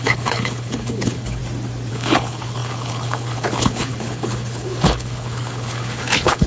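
Soft crackles and clicks of a chocolate lava cake's crust being torn open by hand, scattered throughout and loudest near the end, over a steady low hum and hiss.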